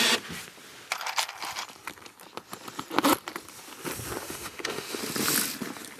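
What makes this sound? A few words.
cordless drill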